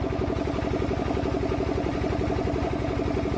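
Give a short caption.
Sawmill band saw running steadily while a timber beam is fed through the blade and sawn lengthwise, a continuous machine drone with a fast, even pulse.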